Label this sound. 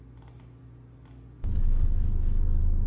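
keyboard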